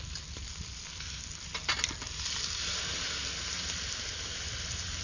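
Oysters sizzling on a grill: a steady frying hiss that swells about two and a half seconds in, with a brief sharp click about one and a half seconds in.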